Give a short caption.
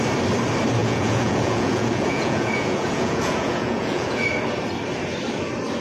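LHB passenger coaches of an express train rolling past on the rails: a steady, fairly loud rumble of wheels on track with brief, faint high wheel squeals now and then.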